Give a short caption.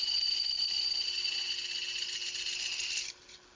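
Drill press motor running with a steady hum while its twist bit enlarges a pre-drilled pilot hole in a sheet-metal enclosure.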